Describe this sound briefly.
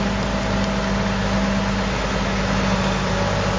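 An engine running steadily at constant speed: an even hum under a wash of noise that does not change.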